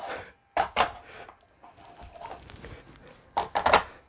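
Handling noise from a heavy statue being shifted on a small motorized turntable, by hand. There are a couple of knocks about a second in, light rubbing in the middle, and a quick cluster of knocks and scrapes near the end as its base is set and straightened.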